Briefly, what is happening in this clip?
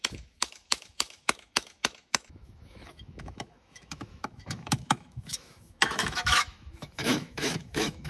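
Farrier's driving hammer tapping horseshoe nails into a horse's hoof wall.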